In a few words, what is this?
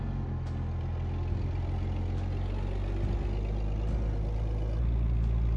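forklift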